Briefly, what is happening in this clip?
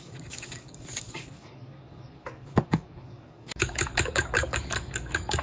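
Fork beating raw eggs in a ceramic bowl.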